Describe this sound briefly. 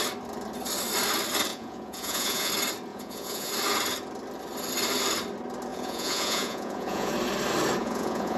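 Abrasive rubbing on a workpiece.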